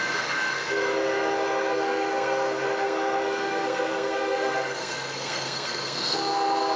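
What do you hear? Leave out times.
Norfolk Southern GE ES40DC diesel locomotive approaching.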